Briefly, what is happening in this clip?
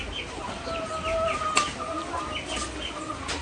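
Domestic chickens clucking.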